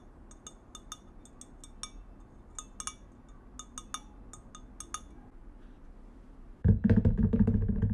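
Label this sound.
coffee equipment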